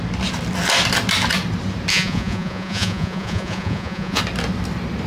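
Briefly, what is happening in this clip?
Stiff plastic packaging insert being pried at and handled: a series of irregular clicks and short crackles.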